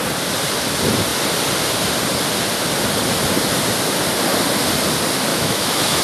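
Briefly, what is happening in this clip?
Sea surf breaking over rocks and washing up a sandy beach: a continuous rush of water that swells and eases as the waves come in.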